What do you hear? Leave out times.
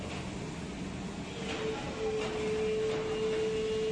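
Caterpillar hydraulic excavator working a tunnel rock face, its engine running under load with scattered knocks of breaking and falling rock.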